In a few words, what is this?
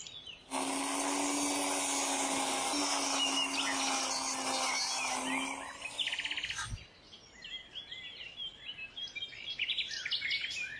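cordless drill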